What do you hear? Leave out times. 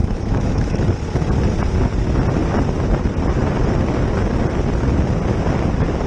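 Go-kart engine running hard at racing speed, heard from onboard the kart, its note holding steady through the lap.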